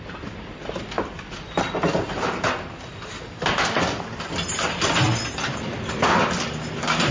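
A series of irregular knocks and clatters, with the loudest about three and a half seconds in and again about six seconds in, like household junk being moved about and set down.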